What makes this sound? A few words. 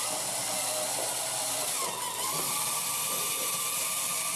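electric motor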